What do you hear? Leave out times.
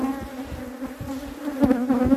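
Honey bees buzzing around an opened hive: a steady hum with single bees swooping close past the microphone, their pitch rising and falling. A few dull knocks sound in between.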